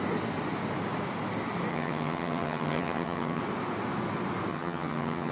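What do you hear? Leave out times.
Steady city road-traffic noise, an even hum of passing cars.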